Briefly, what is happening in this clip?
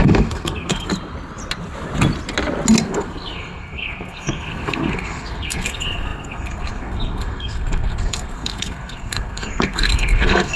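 Scattered knocks and taps against a plastic kayak as a caught smallmouth bass and tackle are handled, with birds chirping.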